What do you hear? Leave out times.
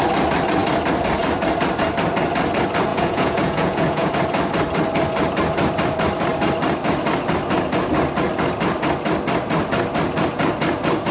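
CNY E960 computerized embroidery machine stitching out a design: the needle knocks in a rapid, even rhythm over a steady motor hum.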